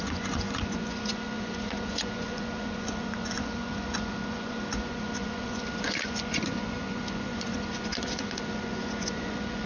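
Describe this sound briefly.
Hand chisel work on a wooden dovetail joint: scattered sharp taps and clicks of a wooden mallet driving a bevel-edge chisel.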